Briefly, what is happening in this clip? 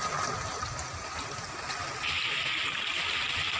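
Fast-flowing water rushing and splashing along a narrow channel past wooden stakes.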